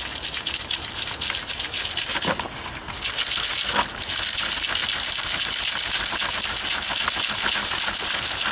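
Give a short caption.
Lumps of crushed biochar rattling and scraping in a metal miner's sieve as it is shaken over a bucket, the fine char sifting through the mesh. The shaking comes in several long spells with short pauses between.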